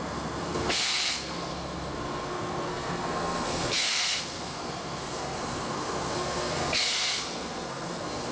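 JKP-650 cold forging machine running with a steady hum. Three short blasts of compressed air hiss, about every three seconds.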